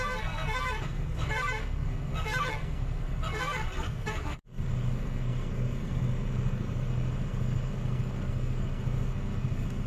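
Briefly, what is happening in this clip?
A vehicle horn sounding in several blasts with a warbling, up-and-down pitch over engine and traffic noise.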